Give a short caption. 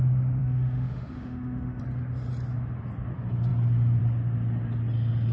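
A motor running with a steady low hum that swells and fades several times.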